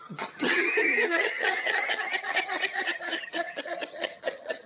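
A person laughing hard, a rapid run of high-pitched "ha" sounds, about six a second. It starts loudly about half a second in and weakens near the end.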